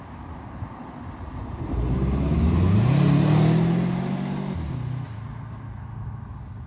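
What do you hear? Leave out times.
Cars driving past one at a time with their engines rising in pitch as they pull away.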